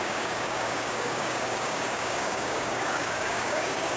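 Steady rushing noise of wind and of sea water churned up by a moving cruise ship.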